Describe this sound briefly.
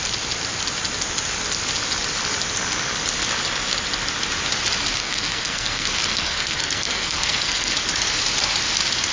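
Kato N-scale model of an E233-series Chuo Line electric train running along the track, its wheels giving a steady hiss with many fine clicks over the rail joints, growing louder as it passes.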